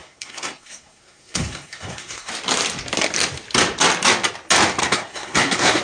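Rapid, irregular knocking, scraping and rustling of someone clambering over old wooden boards and beams, with the camera rubbing against things; it starts about one and a half seconds in and grows louder.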